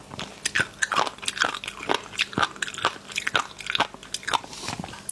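Close-miked chewing: a mouthful being crunched, with crisp cracks and wet mouth clicks coming irregularly, several a second.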